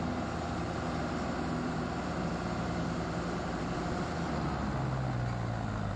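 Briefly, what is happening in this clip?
Diesel tractor engines running under load, hauling trailers heavily loaded with sugarcane.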